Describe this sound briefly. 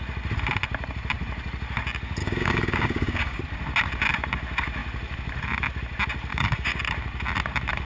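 Suzuki DR650 single-cylinder engine running at low speed.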